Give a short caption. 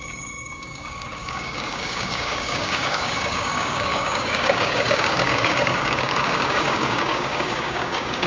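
Motorised LEGO train running on plastic track: a steady low motor hum with irregular clicks as the wheels pass rail joints.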